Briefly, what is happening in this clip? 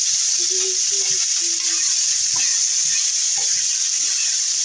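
Pork cubes sizzling steadily as they are sautéed in a wok with garlic and onion, browning toward golden. A wooden spatula stirs and scrapes through the meat now and then, adding short knocks and scrapes.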